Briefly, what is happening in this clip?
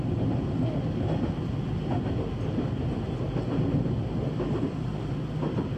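JR Kyushu train running on rails, heard from inside the carriage: a steady rumble with occasional faint clacks of the wheels over the rails.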